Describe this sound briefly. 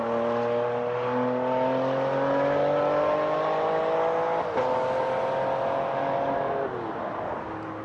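Ferrari sports-car engines accelerating hard through the gears as they pass: a rising engine note cut by quick upshifts, in two long pulls.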